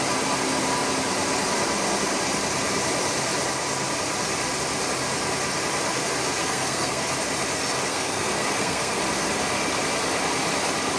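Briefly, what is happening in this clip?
CNC milling machine with a FANUC control running at low speed.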